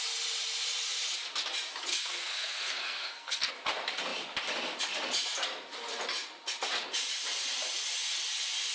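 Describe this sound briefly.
Shin Heung SHPF-400 pneumatic punching and wire-binding machine running: a steady hiss of compressed air with many sharp clacks and knocks from its air cylinders and punch.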